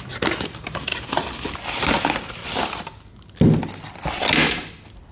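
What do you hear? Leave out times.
Packaging of a handheld mini fan being unpacked: paper wrapping crinkles and the cardboard box and parts are handled in irregular rustles.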